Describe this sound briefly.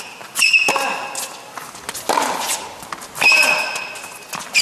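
A tennis rally on an indoor hard court.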